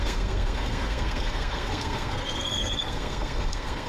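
Motor vehicle engines running: a steady low rumble under an even hiss, with a brief high squeal about two and a half seconds in.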